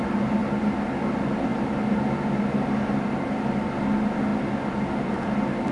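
A steady low hum over an even hiss, with no distinct events.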